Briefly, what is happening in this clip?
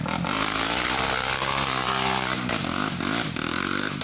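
ATV engine revving hard close by while the quad churns through a mud hole, its pitch rising and falling.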